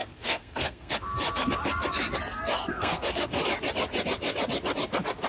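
Miniature dachshund snuffling along the floor with its nose pressed down: a rapid run of short sniffs and nose rubs against the surface.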